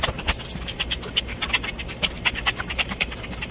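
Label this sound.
dough kneading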